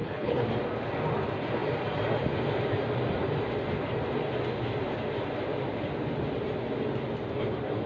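Steady running noise of a Sydney C-class single-truck tram heard from inside its wooden saloon with the windows open: wheels rumbling and rattling on the rails as it travels.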